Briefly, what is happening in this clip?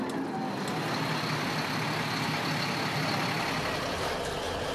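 Military vehicle engines running.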